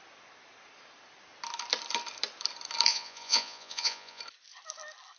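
Thin metal stirrer swirled in a stemmed glass of layered latte, clinking against the glass several times over the glass's faint ring. A few lighter clinks follow near the end.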